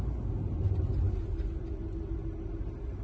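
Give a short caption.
Steady low rumble of a car driving, tyre and engine noise heard from inside the cabin.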